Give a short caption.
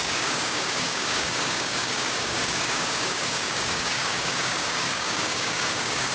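Plaza fountain's water jets splashing into their basin: a steady rush of falling water.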